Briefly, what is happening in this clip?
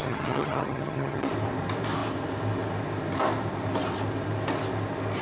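Spatula scraping and stirring a thick soybean paste around a non-stick kadai as it fries.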